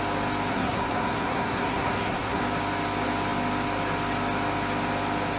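A steady mechanical hum with hiss, holding several fixed tones without change.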